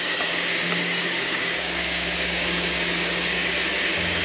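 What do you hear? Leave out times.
Dyson Airwrap hair styler running steadily, blowing air through the hair at the crown while drying it. The motor and airflow make a constant, even rushing hiss.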